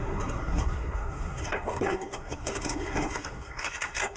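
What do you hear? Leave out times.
Steel mower deck of a 1968 Sears 10 XL tractor being tipped up onto its edge on concrete: a string of clanks and scrapes.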